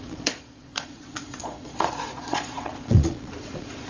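Small clicks and taps of tools and small parts being handled on a workbench during lens cleaning, with a dull thump about three seconds in and a sharp click at the end. A low steady hum runs underneath and stops with that last click.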